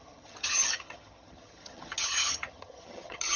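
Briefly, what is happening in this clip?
Socket ratchet clicking as it winds a threaded crank-puller tight, drawing a Vespa PX crankshaft into its main bearing. It starts with fast, light clicking.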